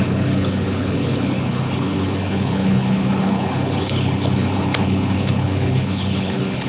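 A steady, low engine drone, with a few sharp clicks from wire strippers cutting and stripping insulated dog-fence boundary wire, the clearest two about three and a half and four and a half seconds in.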